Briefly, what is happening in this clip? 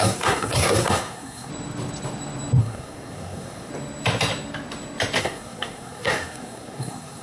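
DR 1535 datasette motor running steadily while rewinding a cassette.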